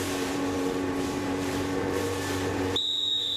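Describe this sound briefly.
Wind buffeting the microphone over choppy sea water.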